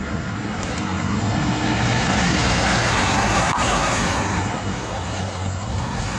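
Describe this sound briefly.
Road traffic.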